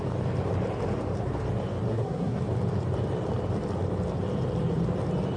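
Sugar-and-ghee syrup boiling hard in an aluminium pot on the stove, a steady low rumbling hiss with no separate pops. The syrup is at the point of being ready, near the one-thread stage.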